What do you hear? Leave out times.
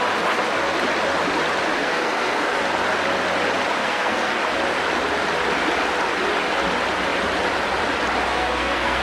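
River water rushing steadily.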